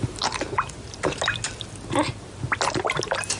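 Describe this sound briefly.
A dog lapping and splashing water in a plastic bowl.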